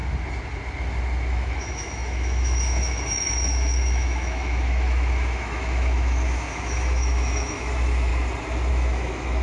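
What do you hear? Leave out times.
A train running at a station platform.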